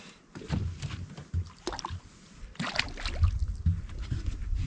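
Water splashing and trickling as a caught black bass is let back into the water, with scattered knocks from handling. A low rumble builds after about three and a half seconds.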